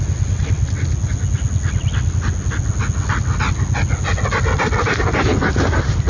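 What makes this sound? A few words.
dog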